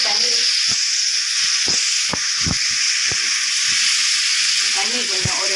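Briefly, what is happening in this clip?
Tofu cubes and vegetables sizzling steadily in oil in a metal wok, stirred with a steel spoon that scrapes and clicks against the pan now and then.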